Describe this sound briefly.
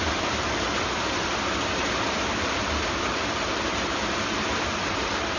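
Heavy rain falling, a steady unbroken hiss.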